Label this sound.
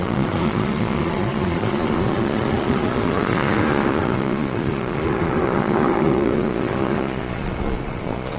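boat engine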